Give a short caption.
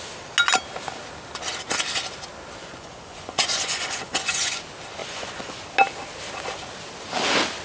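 Small round metal tin handled by hand: several sharp metallic clicks and clinks as its lid is worked shut, with light scraping between them.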